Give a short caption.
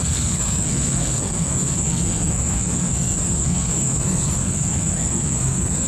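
Steady, high-pitched insect chorus, one unbroken drone, with a few faint short chirps now and then.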